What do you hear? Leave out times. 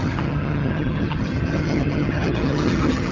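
Freight train cars rolling past at close range: a steady, heavy rumble of steel wheels on the rails, with a couple of faint clicks.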